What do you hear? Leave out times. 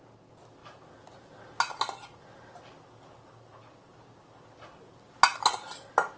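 Metal spoon clinking against a small stainless steel saucepan as it scoops out orange juice.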